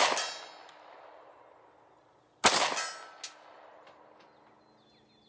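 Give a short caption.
Springfield Hellcat 9mm pistol being fired at steel targets.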